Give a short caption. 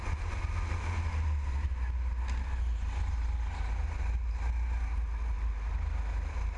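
Go-kart running at racing speed, heard from on board: a motor whine that rises and falls with speed through the corners, over a heavy steady rumble from wind and vibration on the mounted camera.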